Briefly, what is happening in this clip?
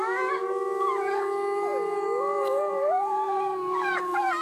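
People and wolves howling together: a chorus of long, overlapping howls at several pitches, some wavering and gliding.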